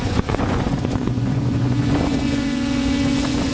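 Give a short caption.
DJI F550 hexcopter's six brushless motors and propellers buzzing in flight, a steady whine that shifts and steps in pitch as the motor speeds change, over a rush of wind noise.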